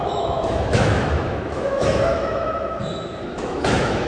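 Squash rally: sharp smacks of racket on ball and ball off the court walls, three in a few seconds, echoing in the court.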